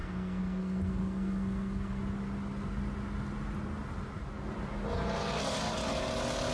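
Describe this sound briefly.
Car engine and road noise heard from inside the cabin of a stock BMW X3 28i at highway speed. The engine holds a steady note that creeps up in pitch.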